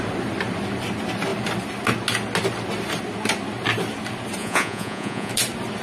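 A run of irregular sharp clicks and taps, about ten of them, as hands handle a CRT television's circuit board, over a low steady hum.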